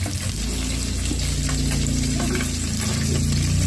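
Whole pona fish (small rohu carp) sizzling in hot oil in an aluminium wok, a steady hiss with small crackles, as the pieces fried crisp are lifted out with a metal spatula.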